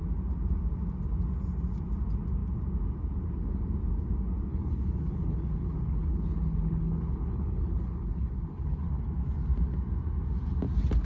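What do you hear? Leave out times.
Steady low rumble inside the cabin of a Boeing 737-800 airliner.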